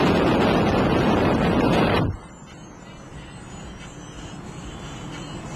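Loud rushing wind and road noise of a car at highway speed. About two seconds in it drops off sharply to a much quieter, steady hum of the moving car, which slowly grows louder.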